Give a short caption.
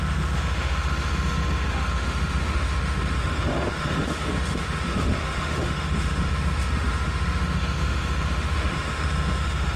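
Truck crane's engine idling steadily while holding a load, with a constant high whine over the low hum. A few short knocks or clanks are heard now and then.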